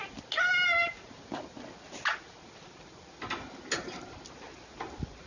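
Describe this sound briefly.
Indian ringneck parakeet mimicking a cat's meow.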